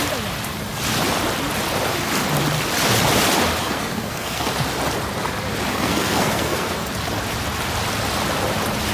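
Small waves lapping onto a flat sandy beach, the wash swelling and fading every few seconds.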